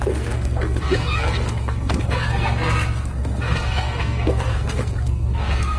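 A school of small fish splashing and breaking the surface of a pond as they feed, many small splashes close together. Farm fowl call briefly now and then.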